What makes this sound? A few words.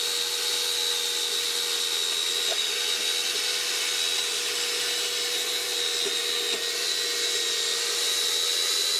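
machine noise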